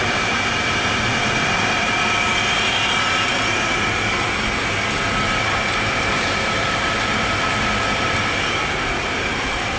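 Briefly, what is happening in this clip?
Steady machinery noise from a running paper-processing line in a melamine board factory, with several steady whining tones over it. A couple of low thumps come through.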